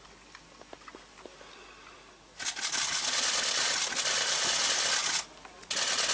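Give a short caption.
Camera shutters firing in rapid continuous bursts.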